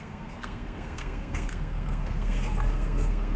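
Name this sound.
footsteps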